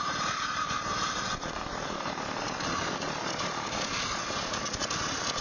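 Homemade table saw driven by a two-wheel walking tractor's single-cylinder diesel engine, its circular blade ripping lengthwise through a wooden plank over the engine's steady running. A high steady tone weakens while the blade is deep in the wood, from about one and a half seconds in, and comes back near the end.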